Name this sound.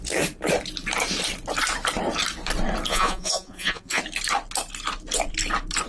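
chewing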